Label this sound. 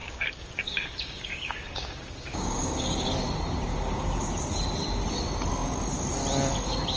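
insects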